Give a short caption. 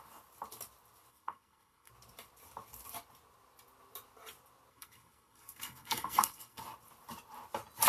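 Fillet knife cutting and scraping through a calico bass on a wooden cutting board: scattered rasping strokes of the blade against scales and bone.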